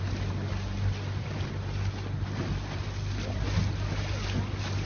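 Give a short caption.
Steady drone of a tour boat's engine as it cruises over open sea, with water splashing against the hull now and then and wind buffeting the microphone.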